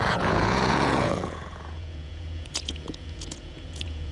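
Dogs snarling and barking loudly, which stops abruptly about a second in. A few sharp clicks follow over a low steady hum.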